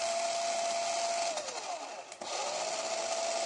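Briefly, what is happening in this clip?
A toy RC car's electric drive motor and gears whining in two runs.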